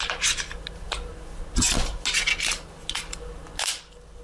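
Plastic clicks and snaps as a Xiaomi Redmi 2 smartphone is put back together: the battery fitted and the plastic back cover pressed on. There are about eight clicks, the loudest about two seconds in and another just before four seconds.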